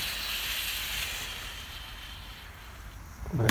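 A lit firework fuse sputtering and hissing for a second or so, then a single loud bang about three and a half seconds in as a firework shoots up from the pickup's bed.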